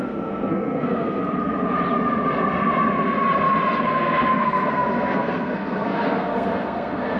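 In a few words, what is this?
airplane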